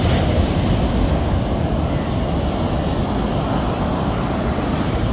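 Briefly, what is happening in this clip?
Ocean surf breaking and washing up a sandy beach, a steady rushing wash with wind buffeting the microphone.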